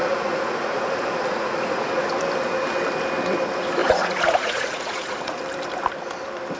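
Water splashing and streaming off a small wet dog as it is lifted out of a pool about three and a half seconds in, over a steady mechanical hum. There is a single sharp click a little later.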